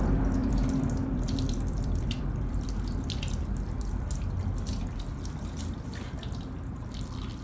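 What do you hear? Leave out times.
Water running from a salon shampoo-basin sprayer over a head of hair into the basin while the hair is rinsed, with scattered drips and small splashes.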